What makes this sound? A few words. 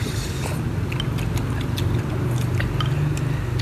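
noodle slurping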